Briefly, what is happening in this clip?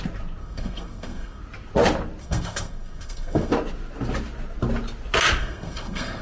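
Footsteps scuffing and crunching over a littered hard floor, irregular short knocks and scrapes.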